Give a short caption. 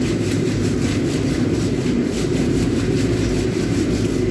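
Steady low background rumble, with faint rubbing and rustling of gloved hands scrubbing a soap-lathered cat's wet fur.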